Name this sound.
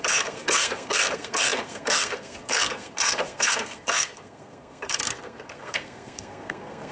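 ratchet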